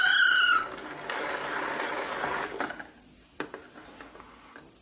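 See 'n Say "The Farmer Says" plastic talking toy: the end of a pitched recorded call from its speaker stops under a second in. Then its mechanism makes a whirring rattle for about a second and a half. A few sharp plastic clicks follow as the pointer is turned to a new animal.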